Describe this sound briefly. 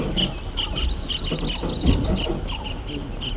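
Outdoor birdsong: many short chirps and a few rapid trills from several birds, over a steady high-pitched insect drone.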